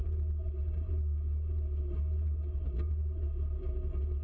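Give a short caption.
Polaris Ranger utility vehicle running steadily while driving, a loud, constant low rumble with a steady engine drone above it.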